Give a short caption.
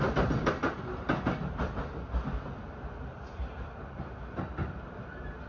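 Electric commuter train heard from inside the carriage: a steady rumble of wheels on rail with a run of sharp clacks as the wheels cross rail joints.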